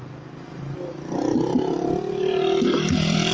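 Several people shouting at once, building up and getting louder toward the end, with a few sharp clicks along the way.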